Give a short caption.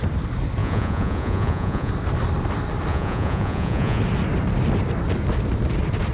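Go-kart engine running at racing speed under the onboard camera, with wind buffeting the microphone.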